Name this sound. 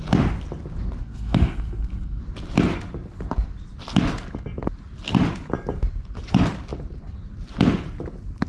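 baseball bat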